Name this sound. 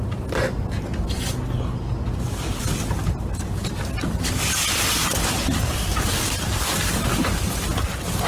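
palm frond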